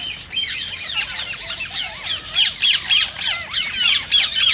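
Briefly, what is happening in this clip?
A flock of rose-ringed (Indian ringneck) parakeets screeching, harsh calls repeated in rapid runs that come and go in bouts.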